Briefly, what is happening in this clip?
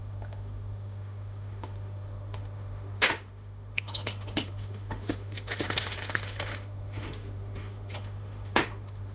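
A plastic water bottle and drinking glasses handled on a hard tabletop.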